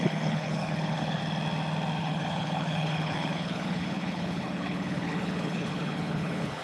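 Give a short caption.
M76 Otter tracked carrier's engine running steadily as it drives.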